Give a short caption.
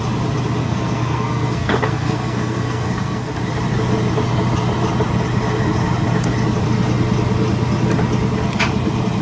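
1966 Philco Flex-A-Wash hula-action washing machine running its wash cycle: a steady motor hum with water and towels sloshing in the tub, and a few faint clicks now and then.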